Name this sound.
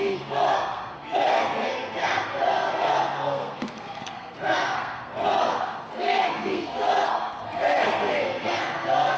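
cheer squad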